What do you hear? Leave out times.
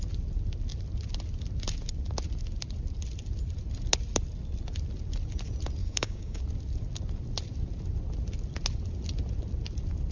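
Log fire crackling: irregular sharp pops and snaps over a steady low rumble.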